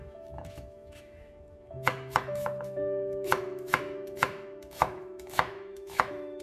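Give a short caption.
Chef's knife slicing through a peeled onion and striking a wooden cutting board.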